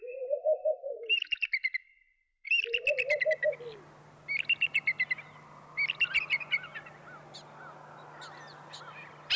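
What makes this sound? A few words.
owl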